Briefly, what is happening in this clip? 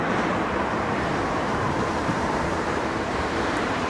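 Four Rolls-Royce Trent 500 turbofans of an Airbus A340-600 running on the runway: a steady jet rush with a steady low hum.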